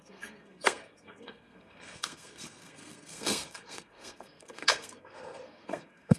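Paper handling at a lectern: a few short clicks and a brief rustle of paper, then one sharp knock about six seconds in, the loudest sound.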